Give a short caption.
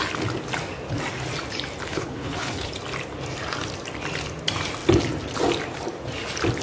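Hand kneading spice-coated raw chicken pieces in a pot: an irregular run of wet squelches and soft slaps.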